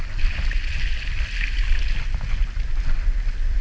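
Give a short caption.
Wind buffeting the microphone of a body-mounted action camera on a moving bicycle, a gusty low rumble, over the hiss of bicycle tyres on wet pavement with small rattles and clicks from the bike.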